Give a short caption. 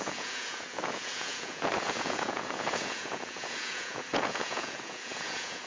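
Cars of a loaded coal train rolling past close by.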